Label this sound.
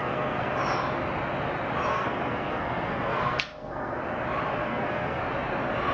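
breathing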